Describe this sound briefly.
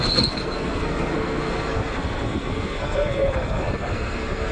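Motorcycle riding along a city road: steady engine and road noise with wind on the helmet-mounted microphone, and light traffic passing.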